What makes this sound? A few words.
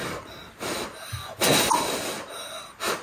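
breath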